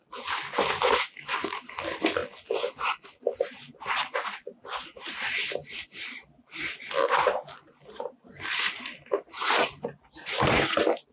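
Gloved hands handling and unfolding the black nylon fabric of an octagon softbox: a run of irregular rustles and crinkles, with the loudest rustle about ten and a half seconds in.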